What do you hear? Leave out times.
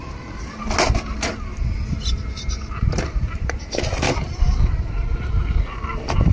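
Element Enduro RC rock crawler clambering over stone: a series of sharp knocks as its tyres and chassis strike the stone steps, over a low rumble.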